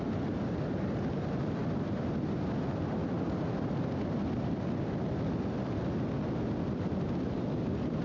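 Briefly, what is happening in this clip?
Steady road and wind noise of a car driving at highway speed, an even rush with no changes.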